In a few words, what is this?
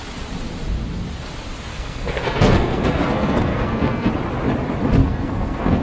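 thunderstorm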